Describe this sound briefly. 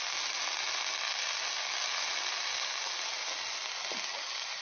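Dry fish and leafy greens sizzling in hot oil in a metal kadai, a steady hiss with the occasional light scrape of a steel spatula as they are stirred.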